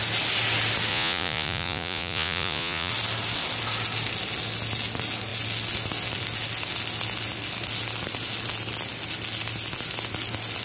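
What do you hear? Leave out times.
MIG welding arc on steel, running steadily: a continuous crackling hiss over a low, even hum.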